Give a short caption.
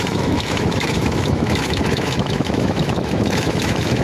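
Steady engine and road noise of a moving motor vehicle, heard from on board, with a faint thin whine that slowly rises in pitch.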